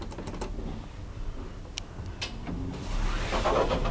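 A quick run of light clicks from the Thyssen lift's car-panel push buttons being pressed, then two single clicks. From about two and a half seconds in, a rising rumble and whoosh as the lift's sliding doors start to move.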